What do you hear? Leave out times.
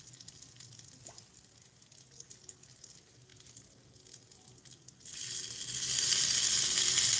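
Hot oil sizzling in a miniature stainless-steel pot as a spoonful of paste goes in, with the perforated skimmer clinking against the pot as the food is stirred. The sizzle dies down.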